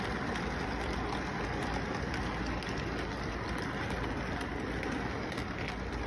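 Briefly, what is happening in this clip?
Model intermodal train running on its track.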